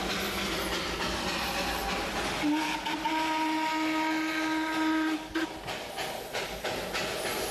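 Darjeeling Himalayan Railway B-class steam locomotive hissing as steam vents from it. About two and a half seconds in its whistle sounds one long steady blast of about three seconds, then cuts off.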